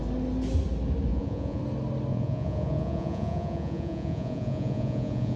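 Heuliez GX127 city bus's diesel engine heard from inside the bus as it moves off slowly, a steady engine note that rises and falls gently with the throttle.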